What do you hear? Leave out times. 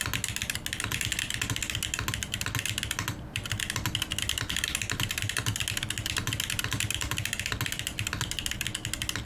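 Mechanical keyboard typing on a solid-brass CherryB Neo87 fitted with Holy Panda X tactile switches and DCX keycaps.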